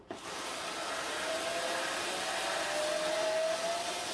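Cordless electric screwdriver with a Torx T20 bit running steadily as it undoes a casing screw, starting about half a second in; its motor whine rises slowly in pitch.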